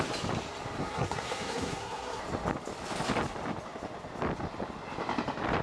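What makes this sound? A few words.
train horn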